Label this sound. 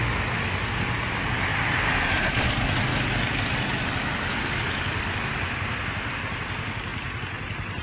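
vehicle engine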